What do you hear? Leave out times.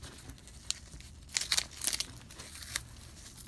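Blue masking tape being peeled off faux-leather straps in short, irregular rips, with crinkling as the loose tape is handled. The tape sticks to itself more than to the strap.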